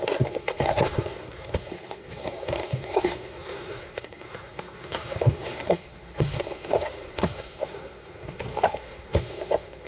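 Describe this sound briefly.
T-bar finish applicator pad sliding over a wet coat of floor finish on hardwood, a steady wet swish broken by frequent small clicks and knocks from the pole and pad.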